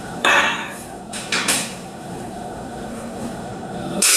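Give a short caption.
Beef stir-frying in sesame oil in a pot: a steady sizzle, with the wooden spatula clicking and scraping against the pot as it stirs.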